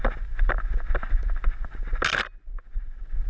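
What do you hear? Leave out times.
Mountain bike ridden down a dirt singletrack, heard from a helmet-mounted camera: wind rumble on the microphone, tyres on dirt, and frequent clicks and rattles as the bike goes over the trail.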